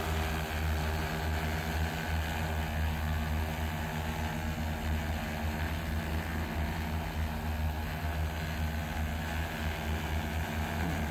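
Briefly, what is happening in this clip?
X1400 industrial multirotor drone hovering.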